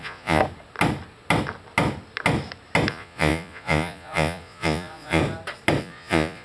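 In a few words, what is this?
hammer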